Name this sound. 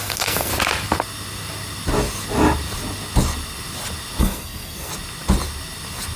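spatula stirring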